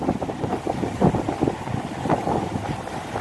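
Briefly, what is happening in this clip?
Surf washing and breaking over a rocky shore, with wind buffeting the microphone in irregular gusts.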